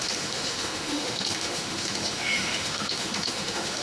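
Floured frog sizzling in hot cooking oil in a frying pan, with scattered crackling pops of spattering oil. A faint short high chirp about two and a half seconds in.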